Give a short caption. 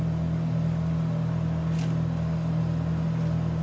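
A steady low hum runs throughout, with scattered crinkles and clicks as a foil-and-paper dressing packet is handled and opened.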